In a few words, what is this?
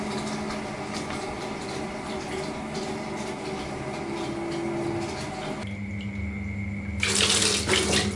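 running water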